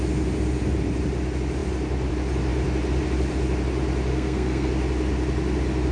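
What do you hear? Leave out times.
Steady low mechanical rumble and hum of a running motor, unchanging throughout.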